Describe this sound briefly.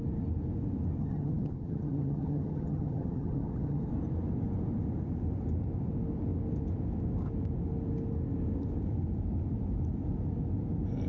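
Jet airliner cabin noise at a window seat during the approach: a steady rush of engine and airflow noise with a steady humming tone over it.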